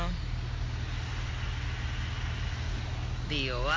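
Car engine idling, a steady low rumble heard from inside the car.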